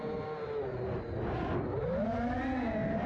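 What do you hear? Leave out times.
FPV quadcopter's brushless motors and propellers whining, heard close from the drone's own camera.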